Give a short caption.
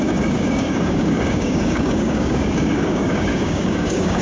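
Freight train cars, gondolas and tank cars, rolling past at the level crossing with a steady rumble and wheel clatter.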